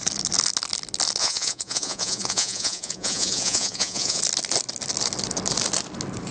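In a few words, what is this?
plastic wrapper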